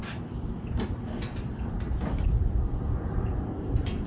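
A few scattered light clicks and knocks over a steady low rumble.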